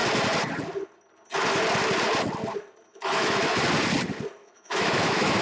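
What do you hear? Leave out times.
Pedestal drill press boring a 25 mm toothed cutter dry into the cast-iron exhaust port outlet of an AM6 cylinder barrel, fed down slowly in repeated bites.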